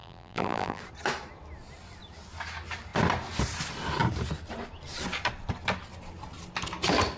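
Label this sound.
power tool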